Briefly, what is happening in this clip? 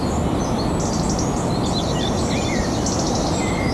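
Outdoor ambience.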